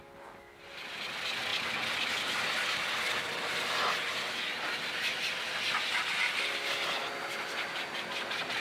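Car-drying air blower blasting air through a flexible hose into a car's front grille, a steady loud hiss that starts about half a second in.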